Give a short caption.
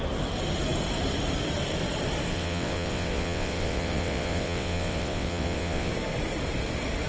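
Steady, loud, rushing crowd hubbub in a large hall, with a faint murmur of many voices, heard through a handheld phone microphone.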